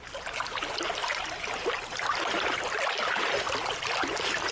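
Water gurgling and splashing softly, with many small irregular splashes and drips.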